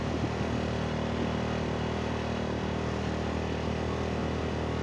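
Motorcycle engine running at a steady, even note while riding slowly along a snow-covered road, heard from on the bike.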